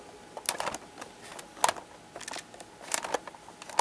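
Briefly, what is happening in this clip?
Plastic clicks and knocks from a Mandalorian Assault Transport toy ship as its wings are moved by hand: a scatter of short, sharp clicks at uneven intervals.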